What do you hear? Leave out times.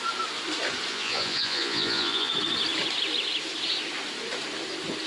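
Pigeons' wings flapping at the loft.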